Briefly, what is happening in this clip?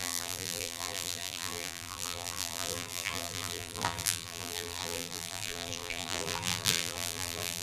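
Wet sponge scrubbing a ceramic toilet tank: a faint wet rubbing and sloshing.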